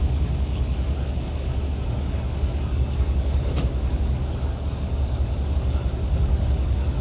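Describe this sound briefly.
Steady low outdoor rumble with a faint steady hum above it.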